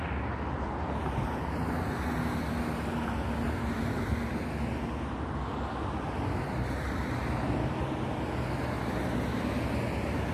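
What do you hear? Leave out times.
Road traffic going by on the adjacent road, a steady rush of tyres and engines.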